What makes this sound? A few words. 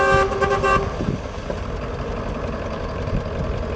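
truck engine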